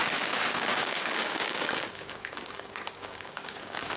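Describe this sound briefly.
Plastic snack bags of Funyuns crinkling as they are handled and lifted.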